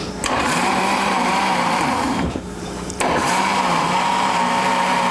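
Countertop blender motor running, blending a bean, egg and oil cake batter until smooth. It cuts out briefly about two and a half seconds in, then starts again and runs steadily.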